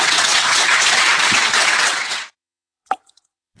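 Audience applauding with dense, many-handed clapping, which cuts off abruptly about two and a half seconds in. After a moment of silence there is a single short pop, then a man's voice begins near the end.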